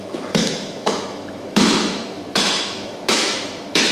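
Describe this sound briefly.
A heavy knife chopping into a giant bluefin tuna's head.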